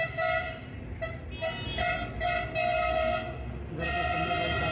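Road vehicle horn honking in several blasts of varying length over a steady rumble of busy traffic.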